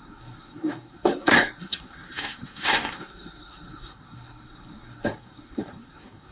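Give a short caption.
A paper mailer envelope being torn open and handled: several sharp separate rips and crackles.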